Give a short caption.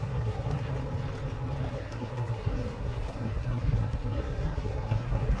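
Steady low rumble of a bicycle climbing slowly on rough tarmac, picked up by a camera mounted on the bike: road and tyre vibration.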